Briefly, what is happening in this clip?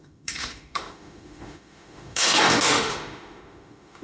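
Hand tools being handled at a plastic wall socket plate: scattered small clicks and knocks of a screwdriver and pliers.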